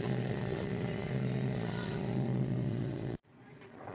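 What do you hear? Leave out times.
Boat engine running with a steady drone, heard from on board.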